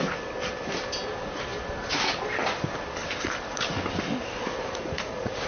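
Young brown bears play-fighting at close range: irregular scuffling with scattered scrapes, clicks and knocks, the sharpest knock a little under two and a half seconds in.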